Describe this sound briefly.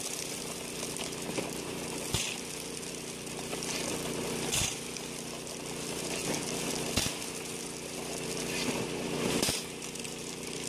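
Small engine-driven water pump running steadily while water rushes through a gold sluice box.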